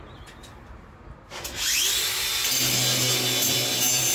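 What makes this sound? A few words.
angle grinder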